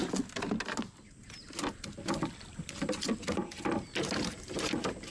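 Irregular knocks and clacks in a small boat, more than a dozen in quick succession, as a freshly caught fish is handled and unhooked.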